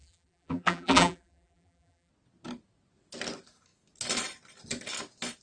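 Knife cutting a fresh aloe vera leaf and being set down on a tray, heard as several short scraping and clattering bursts.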